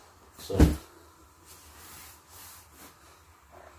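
A single dull thump about a second in as a down sleeping bag is dropped onto a carpeted floor, followed by faint rustling of its nylon shell as it settles flat.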